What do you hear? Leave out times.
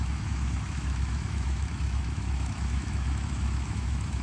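Light aircraft piston engines running on the airfield: a steady low rumble with a fast even beat.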